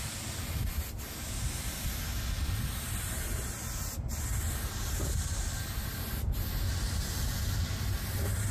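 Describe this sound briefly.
Compressed-air paint spray gun hissing steadily as a coat of paint goes onto a steel mower deck.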